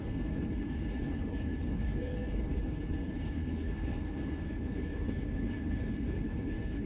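Airbus A320-200 jet engines at takeoff-climb power, heard inside the passenger cabin: a steady, loud low drone with several steady whining tones above it.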